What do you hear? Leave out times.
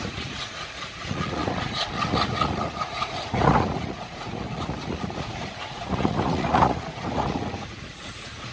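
Passenger train coach running at speed along the track: a steady rumble and rattle of wheels on rails, heard at an open coach door. A faint high whine comes and goes.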